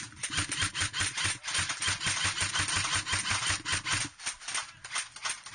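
Airsoft guns firing close by in rapid full-auto strings, a fast run of sharp cracks that breaks off briefly about one and a half seconds in and again past four seconds.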